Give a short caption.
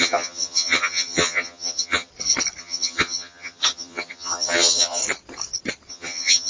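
A person chewing and crunching food while eating by hand, with many small irregular mouth clicks and crunches.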